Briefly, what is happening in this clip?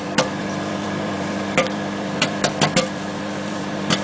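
Microwave popcorn popping in its bag inside a running microwave oven.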